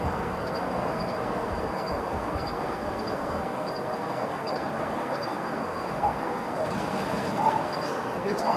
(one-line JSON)
{"title": "Azuay, Ecuador - Chauyabamba Night Ambiance", "date": "2015-11-04 20:29:00", "description": "Left my recorder out on the patio one night. this is the best 25min out of about an hour of recording time.", "latitude": "-2.86", "longitude": "-78.91", "altitude": "2415", "timezone": "America/Guayaquil"}